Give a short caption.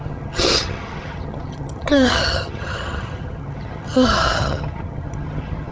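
A young woman crying: a string of sobbing, gasping breaths, some with a short voiced catch.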